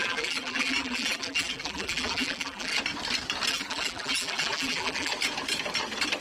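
Chain-and-washer water pump running, its chain and washers clattering in a fast, steady rattle as it lifts water.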